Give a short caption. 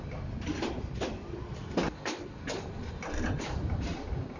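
A train running along the rails, heard from aboard: a steady rumble and rush of air.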